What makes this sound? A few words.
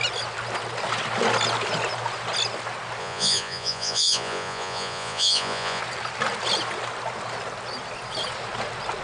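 bird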